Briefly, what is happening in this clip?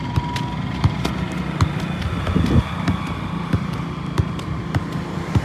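A football being juggled with the feet.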